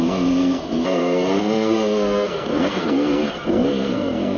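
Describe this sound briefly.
Dirt bike engine revving hard, its pitch rising and falling again and again as the rider works the throttle up a steep, rutted climb.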